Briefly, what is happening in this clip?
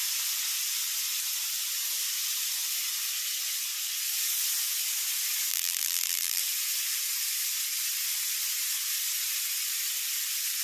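Yogurt-marinated mutton sizzling loudly in hot oil in a kadai, a steady frying hiss as pieces are dropped in by hand.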